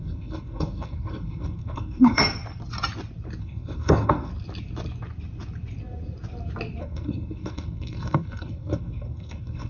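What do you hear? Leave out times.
A person chewing and crunching food during a meal, with cutlery clicking against a plate.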